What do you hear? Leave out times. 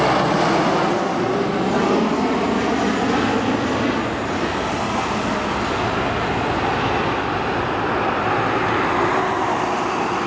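Blue Angels' C-130T Hercules 'Fat Albert' taking off low and passing close overhead, its four Allison T56 turboprops and propellers running loudly.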